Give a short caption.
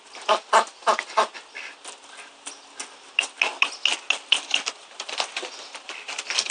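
Runner ducks quacking softly in short strings of calls, some in quick runs of several notes.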